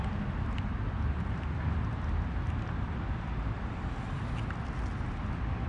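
Steady low rumble of outdoor background noise, with no clear single event.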